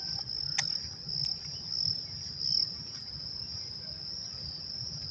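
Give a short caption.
Insects trilling steadily at one high pitch.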